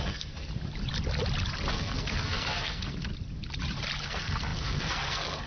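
Shallow muddy water splashing and sloshing as hands dig and grope through the mud, with many short wet splashes. Wind rumbles on the microphone throughout.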